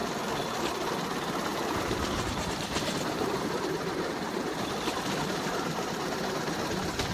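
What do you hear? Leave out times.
Bamboo train (norry) running along the rails: its small engine running steadily under the rumble of the wheels on the track, with an occasional sharp clack.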